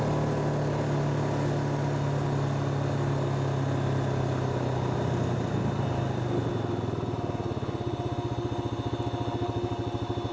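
ATV engine running as it rides along, a steady drone that about two-thirds of the way through changes to an even, rapid pulsing as the machine slows toward idle.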